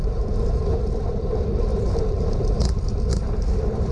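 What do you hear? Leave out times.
Steady wind and road noise on a GoPro riding on a racing bicycle at speed, heaviest in the low end, with scattered light clicks.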